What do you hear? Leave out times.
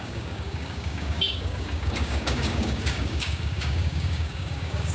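Road traffic: the engine rumble of a bus passing close by, over steady street traffic noise.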